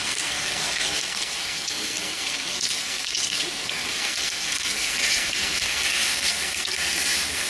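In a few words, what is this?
voices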